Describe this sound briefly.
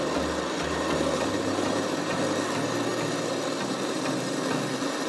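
Gas torch burning with a steady rush of flame, heating fine silver in a crucible to melt it for casting.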